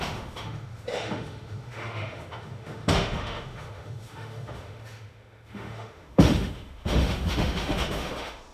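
Loaded barbell with 20 kg Eleiko bumper plates dropped onto a lifting platform during repeated clean and jerks: two heavy slams, about three seconds in and about six and a half seconds in, each with a rattling decay.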